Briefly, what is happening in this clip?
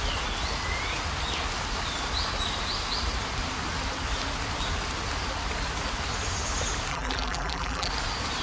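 Night outdoor ambience.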